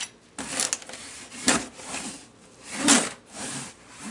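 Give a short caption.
Corrugated cardboard shipping box being torn open along its packing-tape seam: a string of short rips, scrapes and rustles as the flaps are pulled apart.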